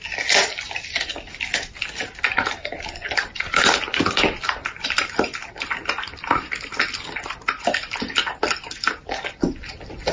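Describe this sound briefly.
German shepherd dog chewing and crunching a pork rib: a long run of irregular sharp crunches.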